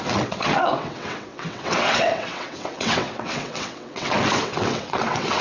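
Thick, stiff banner material rustling and crinkling in irregular handfuls as it is pressed and tucked around the edge of a table.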